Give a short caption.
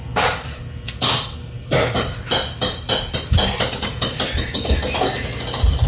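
Scattered sharp knocks and taps, about half a dozen.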